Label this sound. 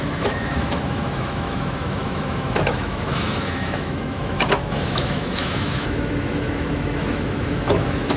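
lasting machine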